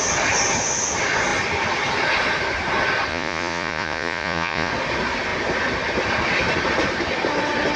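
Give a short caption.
Passenger train running at speed, heard from inside the coach by the window: a steady rumble of wheels on the rails.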